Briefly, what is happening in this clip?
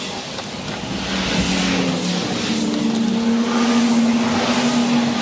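Knocks, clinks and rattles of tools and gear being handled and unloaded from the back of a van.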